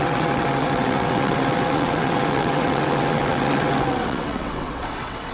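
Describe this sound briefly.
Massey Ferguson 6465 tractor's diesel engine running at steady revs, heard at the open cab door.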